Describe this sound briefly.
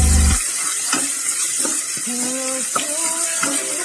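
Ginger-garlic paste sizzling in hot oil in a pot, stirred with a spatula that scrapes against the pot a few times.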